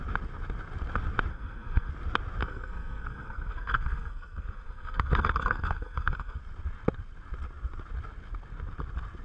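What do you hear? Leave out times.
Salsa Bucksaw fatbike descending rough dirt singletrack: wind buffeting the handlebar camera's microphone over a steady rumble of fat tyres on the trail, with frequent small rattles and knocks from the bike.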